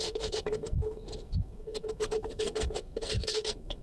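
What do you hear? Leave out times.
A small metal blade scraping and spreading paste around the inside of a carved coconut-shell cup, in quick repeated scratchy strokes that come in bouts.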